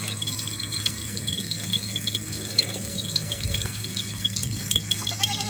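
Crickets chirping steadily in a fast, pulsing rhythm, over a steady low hum.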